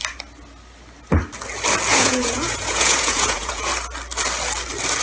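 A sharp knock a little under one and a half seconds in, then continuous crinkling and rustling as a patterned bag is handled and felt by hands.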